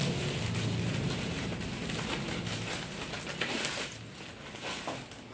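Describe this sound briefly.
Clear cellophane gift wrap crinkling and rustling as a ribbon is tied around a wrapped potted plant.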